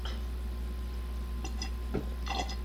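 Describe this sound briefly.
A person drinking water from a plastic bottle.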